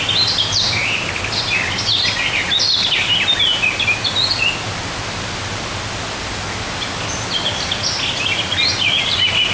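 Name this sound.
songbird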